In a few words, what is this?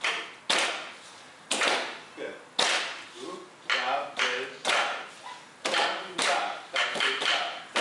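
percussive strikes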